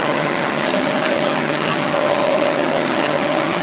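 Steady whir of an electric air blower keeping an inflatable speed-pitch booth inflated, with a faint steady hum in it. A couple of light clicks sound about a second in and about three seconds in.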